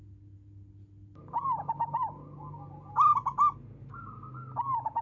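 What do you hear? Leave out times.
Zebra dove (local perkutut) cooing.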